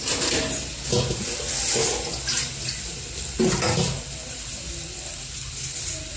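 Water in a pan of chopped vegetables on a gas stove, with a few brief sloshes and light pan sounds over a faint steady hiss.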